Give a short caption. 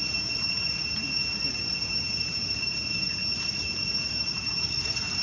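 Steady high-pitched drone of insects, an unbroken whine at two pitches, with a few faint rustles and clicks on top.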